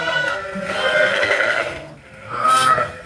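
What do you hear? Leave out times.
Sheep and lambs bleating again and again, one call after another with many overlapping, some of the calls quavering.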